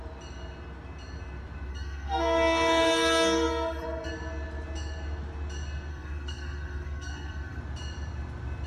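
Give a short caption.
Approaching Metro-North commuter train sounding its horn in three blasts: long, short, long.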